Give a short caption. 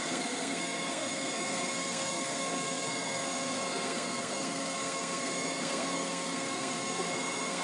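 CNC lathe running with its door open: a steady whirring hiss with a constant high whine that does not change.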